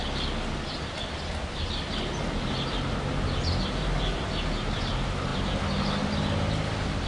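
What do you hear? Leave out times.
Steady rain falling, with birds chirping in short, repeated high calls throughout and a low rumble underneath.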